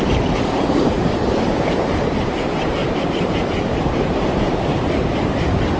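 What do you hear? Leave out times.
Ocean surf breaking and washing over a rocky, pebbly shore, a steady rushing sound.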